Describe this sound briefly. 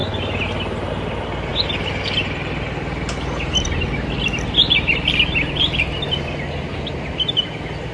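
Open hillside ambience: scattered bird chirps and short calls come and go over a faint, steady low background noise.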